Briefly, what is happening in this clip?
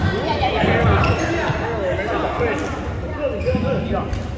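Badminton doubles play: many sharp racket hits on the shuttlecock at irregular intervals, mixed with thuds of players' footwork on the court floor, and indistinct voices in the background.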